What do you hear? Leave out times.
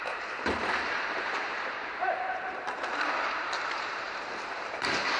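Inline hockey play: irregular sharp cracks of sticks hitting pucks and pucks striking the boards, echoing in the dome, over the rolling hiss of skate wheels on the rink floor.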